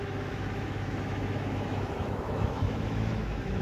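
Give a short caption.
Komatsu PC30 mini excavator's diesel engine running under hydraulic load as the boom, bucket and slew are worked, with a few short sharp knocks.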